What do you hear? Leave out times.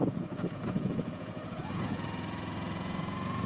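Kawasaki Ninja 250R's parallel-twin engine running under way, with wind buffeting the microphone.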